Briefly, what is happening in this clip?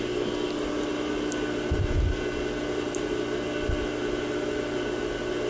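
Steady machine hum in a small workshop.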